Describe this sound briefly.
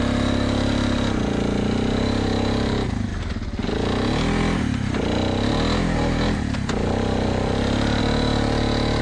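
ATV engine running as the quad drives through snow.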